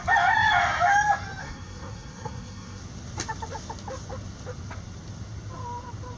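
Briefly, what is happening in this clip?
Backyard chickens clucking and calling on and off.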